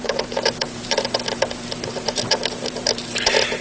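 Small irregular crackles and ticks as a hot soldering iron melts solder and paste flux into the board's vias, the flux spitting at the tip, over a steady low hum.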